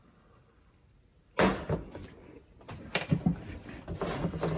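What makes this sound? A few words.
frying pan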